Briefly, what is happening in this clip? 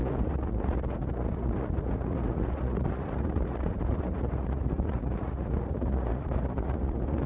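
Loud, steady wind rush buffeting the microphone of a camera riding on a moving motorcycle, mixed with the motorcycle's running noise.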